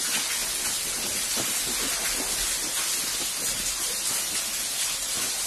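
Steady hiss of water falling and splashing down a waterfall's rock face, even throughout, with a few faint knocks and rustles.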